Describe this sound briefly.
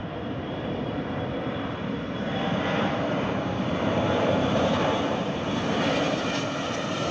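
Twin-engine jet airliner taking off at full thrust.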